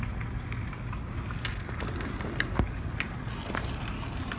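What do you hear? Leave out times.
Brasstrains HO-scale brass model of a Great Northern Q-1 2-10-2 steam locomotive running on the track.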